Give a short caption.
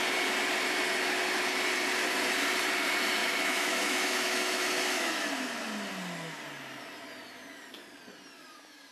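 A 6-horsepower, 16-gallon shop-vac runs steadily while vacuuming up sawdust through its hose.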